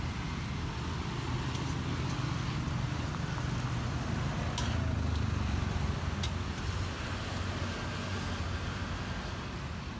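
Steady road traffic rumble, swelling as a vehicle passes about halfway through, with a few light clicks.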